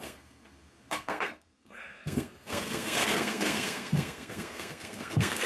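Paper wrapping rustling and crinkling as newly bought items are unwrapped, from about two seconds in, with a couple of dull knocks. It comes after a few sharp clinks about a second in.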